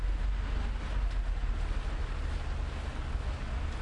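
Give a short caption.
Steady outdoor town background noise: a strong low hum and rumble with an even hiss over it, and no distinct events.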